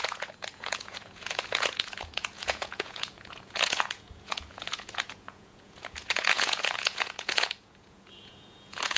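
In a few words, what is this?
plastic wrapper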